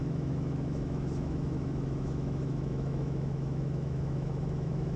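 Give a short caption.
Helicopter engine and rotor noise heard from inside the cabin: a loud, steady low drone with a fast flutter underneath.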